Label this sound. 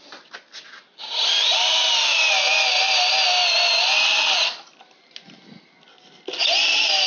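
cordless drill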